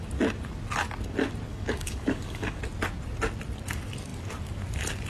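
Crispy battered fried chicken crunching as it is bitten and chewed, a run of sharp crackling crunches about two a second.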